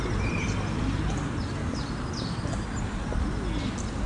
Leiden, Nederland - Von Siebold Memorial Garden (Hortus Botanicus, Leiden)
The Von Siebold Memorial Garden in the Hortus Botanicus in Leiden.
Binaural recording.
Leiden, Netherlands, 10 April 2016, ~12:00